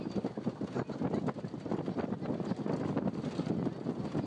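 Wind buffeting the microphone over the rumble of a pickup truck driving on a dirt road, heard from its open cargo bed, with many irregular knocks and rattles.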